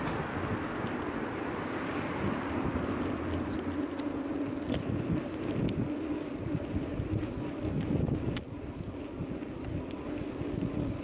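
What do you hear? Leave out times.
Wind buffeting the microphone of a phone carried on a moving bicycle, with road traffic passing alongside. Short clicks and knocks break in now and then.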